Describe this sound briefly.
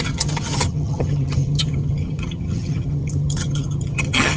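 Close-miked chewing and biting of a Philly cheesesteak on a toasted roll: wet chewing with crunching of the crust, in irregular crackly bursts. A steady low hum runs underneath.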